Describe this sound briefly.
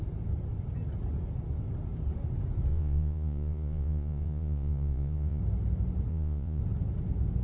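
Steady low rumble of engine and road noise inside the cabin of a moving vehicle.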